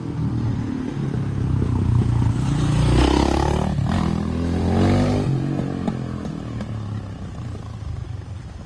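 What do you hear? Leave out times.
A motor vehicle driving past.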